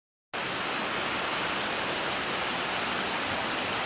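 Rain falling steadily: a dense, even hiss that starts suddenly about half a second in, after silence.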